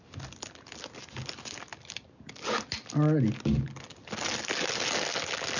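Plastic packaging crinkled and torn by hand, in irregular crackling spurts that become loud and continuous over the last second and a half.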